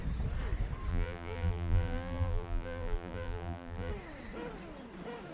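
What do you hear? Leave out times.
Several electric RC racing buggies running on a dirt track, their brushless motors whining in repeated rising and falling pitches as they accelerate, brake and pass.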